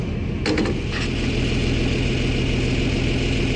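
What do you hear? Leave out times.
Tractor engine idling steadily.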